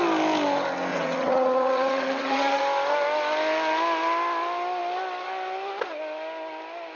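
Ferrari FXX-K track hypercar's engine passing at speed: its note drops as it slows, then climbs steadily as it accelerates away. A single sharp crack comes about five and a half seconds in, and the engine fades near the end.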